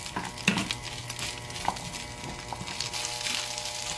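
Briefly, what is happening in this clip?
Cooked rice stir-frying with gochujang in a nonstick frying pan: sizzling, with wooden spatulas scraping and tapping against the pan.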